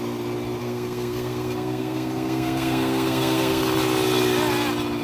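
Quad bike engine running at a steady pitch while riding, with a rising rush of noise in the second half.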